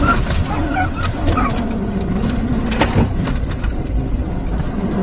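Loud rushing and rumbling in a car spinning out on a snowy highway, with sharp knocks about two and a half seconds in and again near the end.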